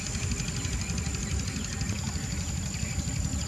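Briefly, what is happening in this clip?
Open-field ambience: a steady low rumble under a constant high-pitched insect drone.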